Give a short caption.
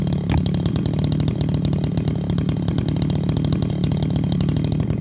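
Two-stroke chainsaw engine running at a steady speed.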